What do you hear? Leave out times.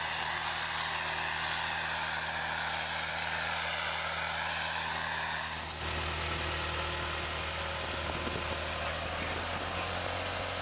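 Dura Patcher spray-injection pothole patcher running: its engine hums steadily while air rushes from the hose nozzle with a wavering whine.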